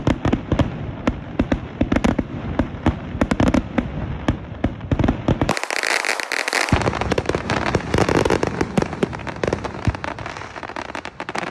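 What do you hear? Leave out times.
Fireworks going off.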